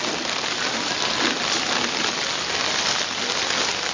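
Heavy rain falling steadily onto a flooded street, an even hiss with no breaks.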